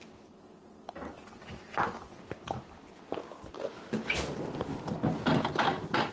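Kitchen handling noises: scattered knocks and clicks as things are moved and set down, with a cluster of sharper knocks about five and a half seconds in.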